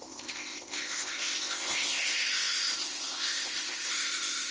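Abrasive cloth hissing and scrubbing against a steel part spinning in a metal lathe, held into the freshly cut internal threads to deburr and clean them, over the steady hum of the running lathe. The scrubbing starts about half a second in and is loudest in the middle.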